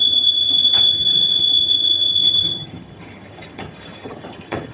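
Tatra T6A5 tram's door-closing warning signal: one loud, steady, high-pitched beep lasting about three seconds that cuts off sharply. A few faint clicks and knocks follow.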